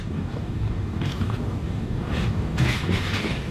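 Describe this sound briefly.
Close-miked chewing of a mouthful of cheeseburger: wet smacking and squishing mouth sounds, with a few louder smacks spread through.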